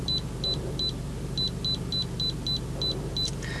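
Short high-pitched button beeps from an iCarsoft i906 handheld scan tool as its down-arrow key is pressed over and over to scroll a menu: about a dozen quick beeps, with a short pause a little over a second in. A steady low hum runs underneath.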